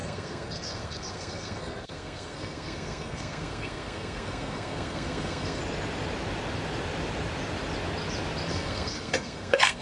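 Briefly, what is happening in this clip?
Steady rush of a flowing forest stream.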